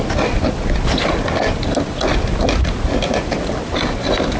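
A litter of five-week-old Irish setter puppies eating from food bowls: irregular small clicks and ticks of lapping and chewing, with one sharper click about two seconds in.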